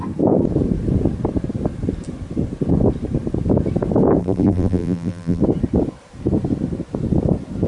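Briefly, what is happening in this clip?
Wind buffeting the microphone.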